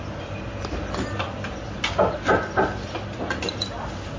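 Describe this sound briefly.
Ceramic bowls, spoons and a metal ladle clinking and knocking as bowls of noodles are put together: scattered light clinks.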